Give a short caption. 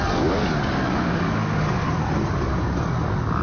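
Motocross motorcycle engines revving.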